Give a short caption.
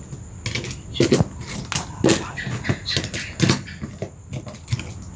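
Coins clinking and clattering on a table as they are picked through and counted by hand: a run of irregular light clicks, some louder than others.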